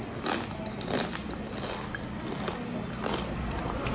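Close-up chewing of crunchy panipuri shells: a few separate crisp crunches about a second apart, with a louder click near the end as a spoonful goes into the mouth.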